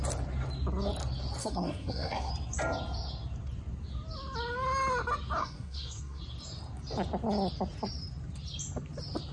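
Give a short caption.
Hens clucking in short, soft calls close to the microphone, one call after another.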